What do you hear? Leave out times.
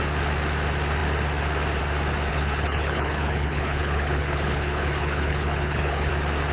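Cessna 172N's four-cylinder piston engine and propeller droning steadily in cruise, heard from inside the cabin, with an even hiss of airflow over it.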